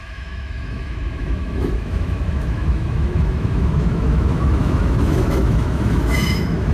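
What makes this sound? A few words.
subway train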